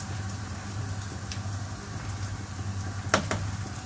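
Steady low electrical hum in a kitchen, with a few faint clicks and one short knock about three seconds in.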